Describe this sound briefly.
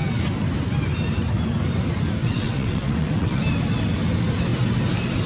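Outdoor ambience: a steady low rumble, with faint short high chirps scattered through it.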